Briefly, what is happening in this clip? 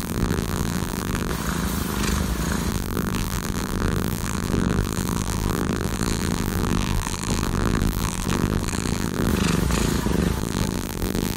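Ginger tabby cat purring steadily and close up while its head is stroked, a contented purr.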